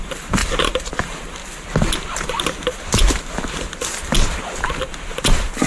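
Footsteps of a person walking at a steady pace, a step a little more often than once a second, with fainter scuffs and clicks between the steps.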